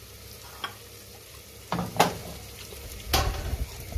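Whiting fillets frying in oil under a steel lid, a steady faint sizzle, with a few knocks from the pan and lid as the lidded pan is grasped and shifted on the stove to drain off the excess oil.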